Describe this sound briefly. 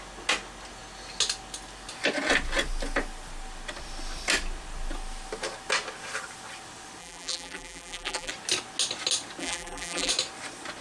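Hand tools and metal parts clicking and knocking against a Vespa scooter's steel body during hand work, in irregular taps.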